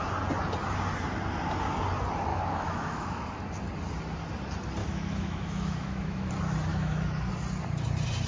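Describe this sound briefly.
Road traffic: vehicles passing by over a steady low rumble.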